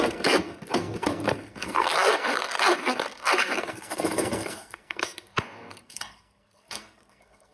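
Slime and balloon rubber being handled: a run of crackling, crinkling clicks and squishes that stops about six and a half seconds in.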